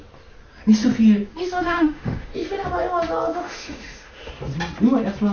haus waldfrieden, alf - tooth brushes, guest room, haus waldfrieden, alf
recorded may 31, 2008 - project: "hasenbrot - a private sound diary"